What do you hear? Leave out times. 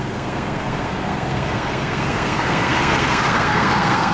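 A passing vehicle.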